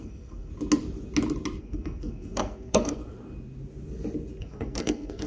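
Hand screwdriver driving screws into a keypad deadbolt's interior mounting plate: faint, irregular clicks and taps as the tip turns and reseats in the screw heads.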